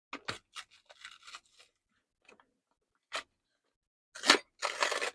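Small paper packet and the plastic bag inside it crinkling and tearing as they are picked open by hand, in scattered short bursts, the loudest a cluster of crackles about four to five seconds in.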